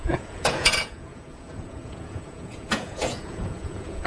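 Coffee cups and crockery knocking and clinking as they are handled. There is a short clatter about a second in and two lighter knocks near the end.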